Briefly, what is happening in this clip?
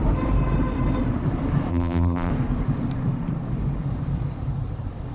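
Car cabin noise picked up by a dash cam while driving: a steady low engine and tyre rumble.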